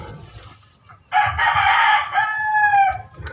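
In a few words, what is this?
rooster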